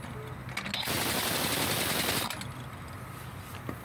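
Large air impact wrench hammering a lug nut on a heavy truck wheel. There is one loud rapid run of about a second and a half, starting about a second in.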